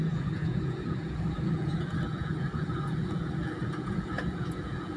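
Steady drone of an airliner's engines and cabin noise, heard inside the cabin while the plane taxis on the ground, with a low hum throughout.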